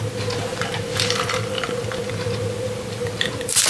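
A person sipping a drink from a clear plastic cup: faint sips and swallows over a low steady hum, with a louder noisy burst near the end.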